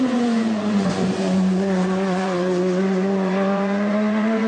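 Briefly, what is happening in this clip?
Sports prototype race car engine at full throttle, revving up through the gears and dropping in pitch as it brakes and downshifts for tight hairpins, over and over.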